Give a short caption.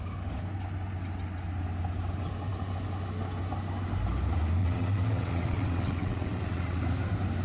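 Komatsu D31P bulldozer's diesel engine working under load, its note swelling and easing as it pushes.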